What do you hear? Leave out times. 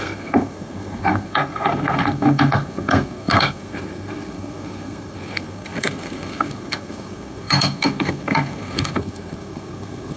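Metal clicks and knocks from the cast-iron parts of a Beverly Shear B1 as it is fitted together on its greased pivot and the pivot bolt is held with wrenches.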